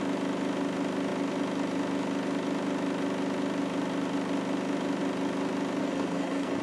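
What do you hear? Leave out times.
Front-loading washing machine running a 60-degree wash, giving off a steady, unchanging machine hum.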